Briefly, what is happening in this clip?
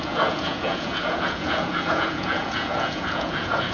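Tinplate toy train's metal cars rolling over three-rail track with a steady rumble and regular clicking of wheels over the rail joints.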